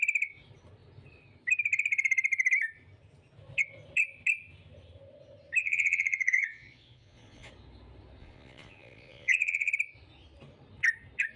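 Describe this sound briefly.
Yellow-vented bulbul (trucukan) calling.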